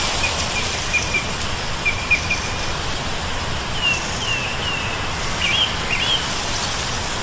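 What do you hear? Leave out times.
Small birds singing in short, repeated chirping phrases over the steady rush of water flowing in a shallow stone channel.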